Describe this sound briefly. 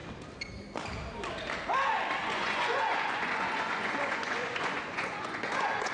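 Badminton being played in a large sports hall: sharp racket strokes on the shuttlecock and shoes squeaking on the court floor, mixed with voices in the hall.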